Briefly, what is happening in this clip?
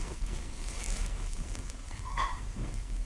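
Oil-paint brush dabbing and dragging on textured canvas.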